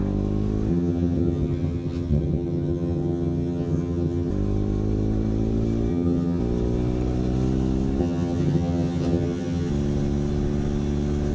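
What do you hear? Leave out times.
Vespa PX 150's single-cylinder two-stroke engine running through a DRC Victory racing exhaust while under way.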